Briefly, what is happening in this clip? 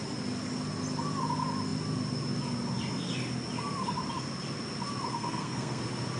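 Outdoor background.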